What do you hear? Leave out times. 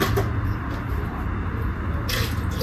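Milk poured from a carton into a glass blender jug.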